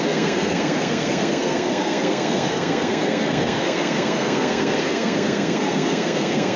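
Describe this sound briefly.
A small mountain trout stream rushing over rocks through white-water riffles, running high after heavy rain: a steady, even rush of water.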